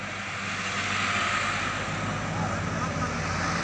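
A vehicle engine running steadily, its hum growing louder about a second in.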